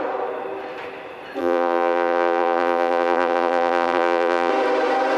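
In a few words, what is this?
train horn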